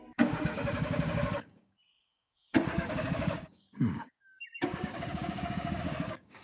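A car engine's starter cranking in three separate attempts, each lasting about a second, with a short falling sputter between the second and third. The engine does not catch.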